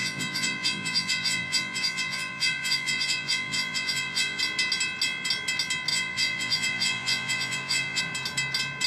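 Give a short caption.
Two mechanical railroad crossing bells ringing with rapid, steady strokes at an activated crossing.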